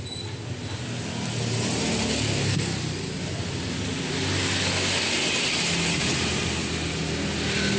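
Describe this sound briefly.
A motor vehicle engine running steadily.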